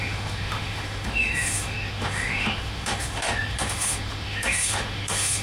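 A metal spoon stirring thick curry stew in a stainless-steel saucepan: short high squeaky scrapes of the spoon along the pot in the first half, then a run of sharp clicks and knocks of metal on metal.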